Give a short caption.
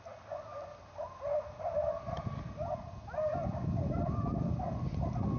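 A pack of beagles baying on a rabbit's trail: a string of short, overlapping pitched yelps and bawls that goes on throughout.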